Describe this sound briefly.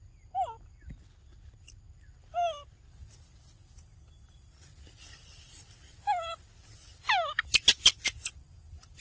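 A young macaque giving short, high squeaky calls that fall in pitch, about a dozen spread through.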